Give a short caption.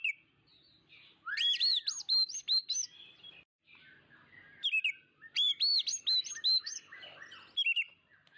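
Oriental magpie-robin (kacer) singing loudly in bursts of rapid, varied high whistles and chirps, with short pauses between phrases.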